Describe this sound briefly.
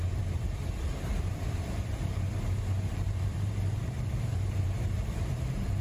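Steady low rumble of a car driving on a snow-covered road, heard from inside the cabin: engine and tyre noise with no break.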